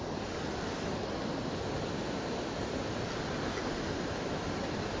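Steady rushing of a river waterfall, an even hiss with no breaks.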